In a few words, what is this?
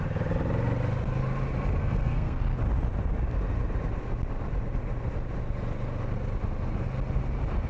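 motorcycle engine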